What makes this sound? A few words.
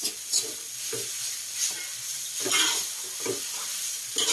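wok stir-frying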